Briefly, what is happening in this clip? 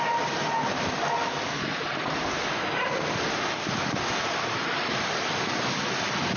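Heavy rain pouring down, a loud steady hiss of rain striking the pavement and street.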